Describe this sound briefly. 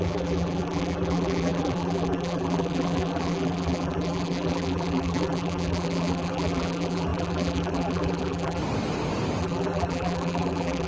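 Fast-flowing mountain river rushing, an even, unbroken noise of churning water.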